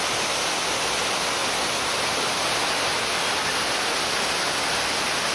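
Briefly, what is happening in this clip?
Tegenungan Waterfall pouring into its plunge pool, heard close up: a loud, steady, even rush of falling water.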